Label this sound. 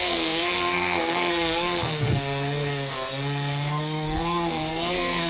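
chainsaw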